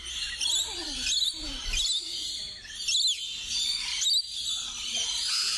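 A flock of rainbow lorikeets chattering, with sharp, high screeches about every second over a steady shrill background chatter.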